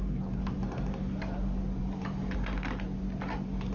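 Computer keyboard keys clicking: a scattering of irregular single keystrokes, over a faint steady hum.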